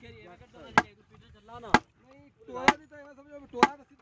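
A wooden plank brought down hard on a Petter-type engine that is being fitted, giving five sharp knocks about once a second.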